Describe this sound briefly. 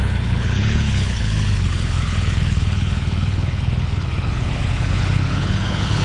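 Large motorcycles riding slowly around cones.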